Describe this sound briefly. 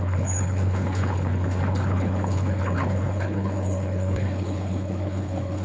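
Komatsu hydraulic excavator's diesel engine running steadily under working load, a deep constant hum.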